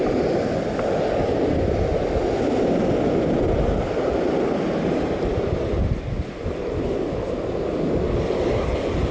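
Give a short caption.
Surf washing and breaking on a sandy shore, a steady rushing noise, with wind buffeting the microphone.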